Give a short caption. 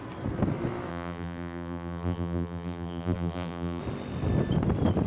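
Car engines and road noise heard from a moving car, a steady loud rumble.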